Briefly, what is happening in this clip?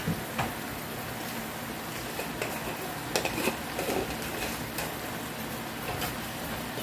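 A pot of sautéed bitter melon sizzling steadily on the stove, freshly drizzled with sesame oil. A few light clinks and knocks of kitchenware.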